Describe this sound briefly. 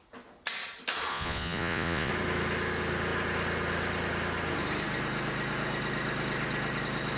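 A few knocks and clicks.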